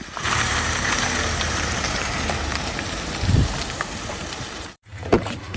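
Ford F-150 pickup driving slowly past, its engine running steadily with tyre hiss on wet pavement and a brief low surge partway through. After a sudden cut, a few short clicks and knocks.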